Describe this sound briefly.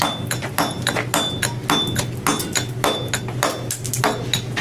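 Steel mason's chisel being struck in a quick, even run of blows, each with a sharp metallic clink, as it cuts a rough draft along the chamfer line of a stone block.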